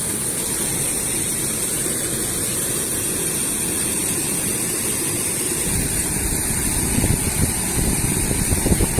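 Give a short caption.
Steady rushing of river water flowing past stones.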